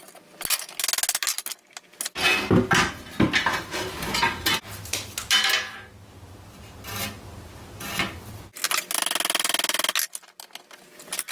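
Sheet metal being worked by hand: a steel file rasping across a metal edge in repeated strokes, with metal-on-metal scraping and light clanks.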